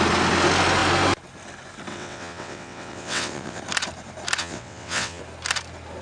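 ATV running, loud and dense for about a second and a half, then cutting abruptly to a quieter steady engine hum. Over the hum come about six short, sharp high-pitched sounds, spaced roughly half a second to a second apart.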